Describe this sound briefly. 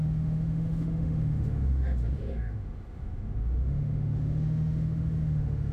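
Inside the cab of a straight-piped Ram pickup.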